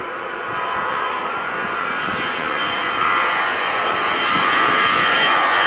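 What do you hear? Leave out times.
Airbus A320's two CFM56-5A3 turbofan engines at takeoff thrust as the jet rolls down the runway and climbs away.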